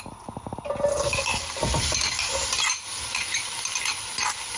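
Chopped onions tumbling into hot cooking oil in an aluminium pot, which begins to sizzle and crackle about a second in as the onions start to fry.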